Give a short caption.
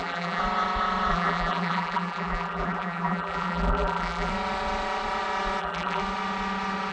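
Forklift hydraulic pump running steadily to power a clamp-on drum rotator as it turns a steel drum over.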